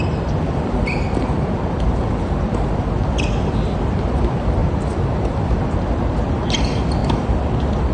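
Steady low outdoor background rumble at a tennis court, with a few short, high squeaks and ticks scattered through; the strongest comes about six and a half seconds in.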